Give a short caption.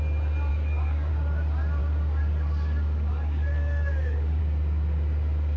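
A steady, loud low rumble runs throughout.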